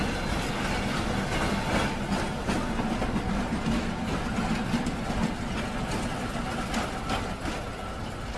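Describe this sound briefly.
Diesel locomotives pushing a rail snowplow past at speed. The engines run with a steady rumble, and wheels click over the rail joints.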